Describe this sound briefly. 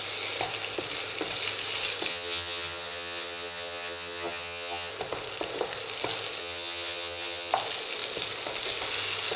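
Boiled potato chunks sizzling steadily in oil on low heat in a non-stick kadhai, stirred with a wooden spatula that scrapes and clicks against the pan now and then.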